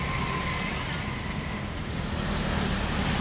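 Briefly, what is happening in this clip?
Street traffic of motorbikes and cars passing close by, the engine and tyre sound swelling and fading with each pass. Three passes stand out as louder.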